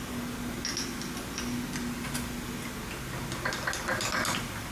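Light metal clicks and taps as a piston and wrist pin are handled and lined up on the connecting rod of a 66/80cc two-stroke bicycle engine: a few scattered ticks, then a quicker run of clicks near the end.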